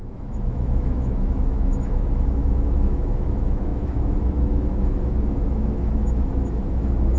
A quiet bedroom room tone with an ambient background
background, quiet, air